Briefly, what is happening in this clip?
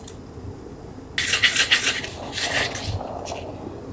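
Gloved hands rolling small cornstarch dough balls between fingers and palms and dusting them in cornstarch powder: soft rubbing and rustling of the gloves.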